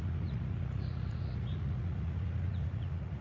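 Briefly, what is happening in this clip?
Cessna U206E Skywagon's six-cylinder piston engine and propeller running at low power while taxiing.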